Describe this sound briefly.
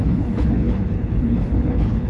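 Heard from inside a Seoul subway Line 4 electric train car running at speed: a steady heavy rumble of wheels on rail.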